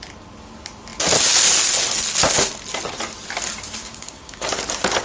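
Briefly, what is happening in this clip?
Thin plastic carrier bag rustling and crinkling in repeated bursts, with the crackle of aluminium foil takeaway trays, as the trays are pulled out of the bag and handled.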